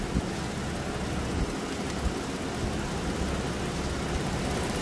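Non-turbo 3.5-litre V6 of a 2016 Ford Explorer idling steadily, with a few faint clicks. The failed cylinder 3 ignition coil has been replaced and the engine no longer misfires.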